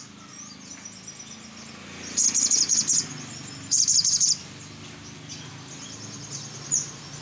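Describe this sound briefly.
Olive-backed sunbird (sogok ontong) singing: repeated bursts of high, rapid chirps and short trills with brief gaps between them.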